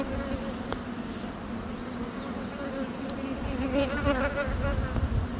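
Yellow-faced bumblebee (Bombus vosnesenskii) queen buzzing, a steady low hum with a fainter overtone above it.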